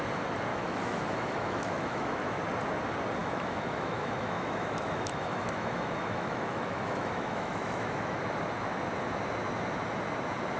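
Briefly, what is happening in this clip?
Steady city traffic noise, an even rumble with no distinct events.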